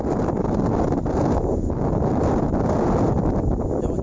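Strong storm wind buffeting the microphone: a loud, steady rumbling roar.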